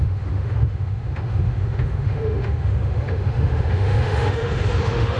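Road vehicle driving, heard from inside the cabin: a steady low rumble, with a faint whine that rises slightly near the end.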